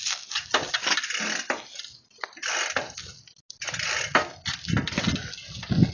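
Irregular clicks, clinks and rattles of a bicycle jolting over bumpy concrete paths, easing off briefly about two and a half seconds in.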